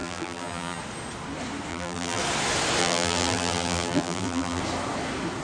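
A road vehicle passing on the street: its road noise swells to a peak about two and a half to three and a half seconds in, then fades away.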